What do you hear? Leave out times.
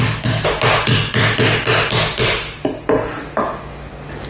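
Metal-headed meat tenderizer mallet pounding a pork cutlet flat on a wooden cutting board.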